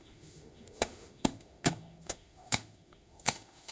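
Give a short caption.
A wooden pestle pounding green oleaster fruits in a plastic bowl.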